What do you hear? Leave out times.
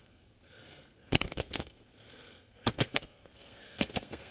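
Footsteps crunching through dry fallen leaves: about five slow steps, each a short burst of crackles.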